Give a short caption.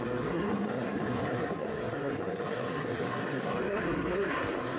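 Strong wind buffeting the microphone over choppy river water: a loud, steady rushing noise.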